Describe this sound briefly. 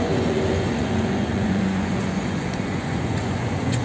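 Steady city street noise, mainly road traffic on a nearby avenue.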